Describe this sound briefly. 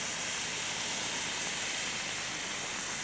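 Heavy rain falling: a steady, even hiss of downpour that changes in tone at several cuts.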